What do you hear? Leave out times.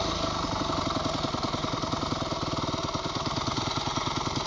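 Dirt bike engine heard close-up while riding a trail.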